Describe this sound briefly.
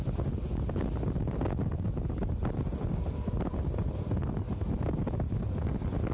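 Wind rushing at the microphone through an open window of a moving RER commuter train, over the steady rumble of the train running on the rails. The noise is loud and unbroken, with many small clicks.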